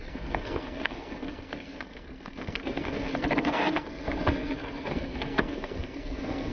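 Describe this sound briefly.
Specialized Epic S-Works mountain bike being ridden over a dirt trail: steady tyre noise with the chain and frame clattering over bumps, and the rear hub's freewheel ratchet buzzing when coasting.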